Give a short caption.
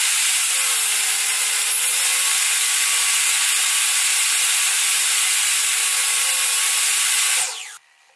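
Knocks and scrapes of wooden pieces being handled on a saw table.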